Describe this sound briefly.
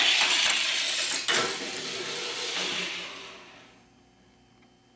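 Tomica die-cast toy car rolling down a plastic track: a small click.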